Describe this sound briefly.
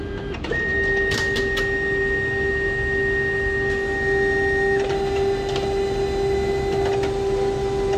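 Canon colour multifunction printer making a colour copy.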